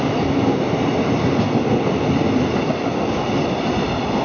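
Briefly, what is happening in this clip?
Container freight train passing close at speed.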